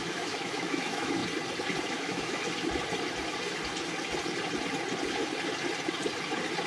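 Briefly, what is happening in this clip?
Steady rushing noise of running water, even and unbroken.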